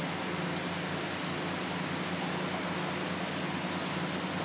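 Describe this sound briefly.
Box fan running: a steady whooshing rush of air with a faint low motor hum under it.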